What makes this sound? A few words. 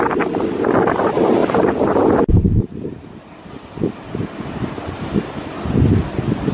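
wind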